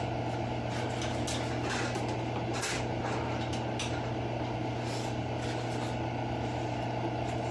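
Steady hum of kitchen background noise, with one sharp clack about two and a half seconds in and a couple of lighter knocks, as a lidded frying pan on an electric stove is handled.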